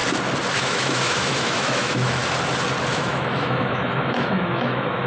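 Thin plastic cover rustling and crinkling as it is pulled off a plastic bowl, with a few light clicks.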